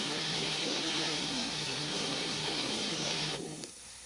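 Steady low engine drone with a hiss over it, cutting off shortly before the end.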